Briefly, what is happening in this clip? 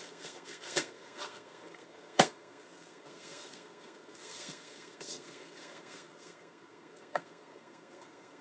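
Cardboard shipping box being opened by hand: tape and flaps rustling and scraping, with four sharp knocks.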